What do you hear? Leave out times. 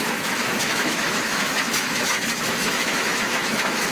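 Doppstadt SM518 Plus trommel screen running: topsoil and stones tumbling and rattling through the rotating mesh drum, a loud, steady rushing clatter.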